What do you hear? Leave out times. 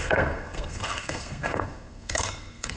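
An ordinary table knife scraping along corrugated cardboard in repeated strokes to score fold lines, with a few sharp clicks between strokes.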